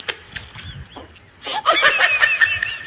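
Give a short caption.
High-pitched giggling laughter in quick, short repeated bursts, in two runs.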